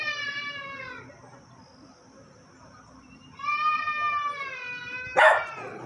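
Dog whining in two long, high calls that drop in pitch at the end, then two short, sharp barks near the end.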